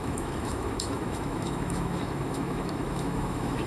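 Steady low background hum with two faint clicks, one about a second in and one near the end.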